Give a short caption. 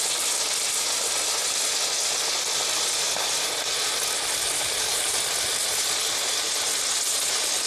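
Palm weevil larvae frying in oil in a wok: a steady sizzle, with a few single sharp pops.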